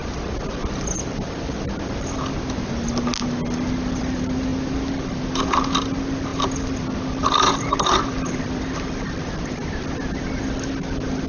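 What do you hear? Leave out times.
Forest songbird chirping from a nest-camera microphone, played back at time-lapse speed so it comes out as a dense run of very high, squeaky chirps. Several sharp clicks or knocks are spread through it, over a faint steady low hum.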